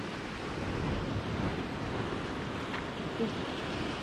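Surf breaking and washing over the rocks at the foot of a concrete breakwater: a steady rush of water, with wind on the microphone.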